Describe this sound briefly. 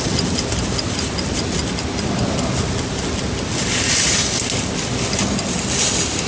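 Omega pocket-watch movement in a skeleton wristwatch ticking faintly, quickly and evenly. A few soft rustles come as the watch is turned in the hand.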